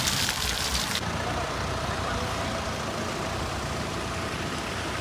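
Water fountain spraying and splashing, cutting off abruptly about a second in. After it comes a steady low background hum.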